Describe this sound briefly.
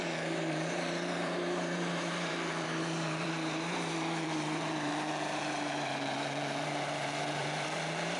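Super Stock pulling tractor's turbocharged diesel engine at full throttle, hauling the sled down the track. Its note wavers as the load changes.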